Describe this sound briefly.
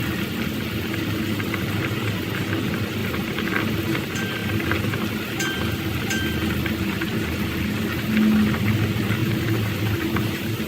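Pot of pork bone and vegetable soup at a rolling boil, bubbling steadily with many small pops.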